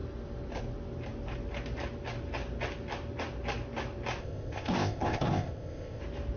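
Gas stove's electric igniter clicking rapidly, about five ticks a second, as the burner under the wok is lit; the clicking stops and three louder knocks follow about four and a half seconds in.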